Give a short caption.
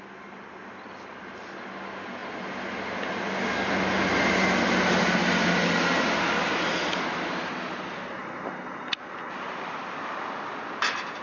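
Two trains passing in turn. First, a GWR Class 165 diesel multiple unit.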